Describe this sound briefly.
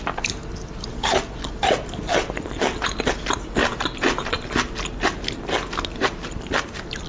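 Close-miked crunching bites and chewing of crisp green asparagus: a dense run of sharp crunches.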